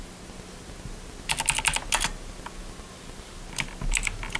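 Computer keyboard keys being pressed in two quick bursts of clicks, the first about one and a half seconds in and the second near the end.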